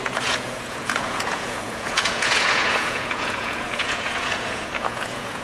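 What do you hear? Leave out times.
Ice-hockey skate blades scraping and carving across the ice, with scattered sharp clicks of sticks and pucks.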